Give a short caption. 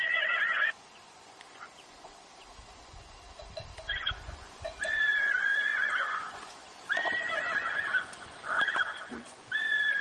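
Horses whinnying repeatedly.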